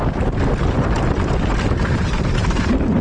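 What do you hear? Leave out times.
Wind buffeting the microphone of a mountain bike descending a dirt freeride trail at speed, over tyre noise and frequent short knocks and rattles from the bike over rough ground.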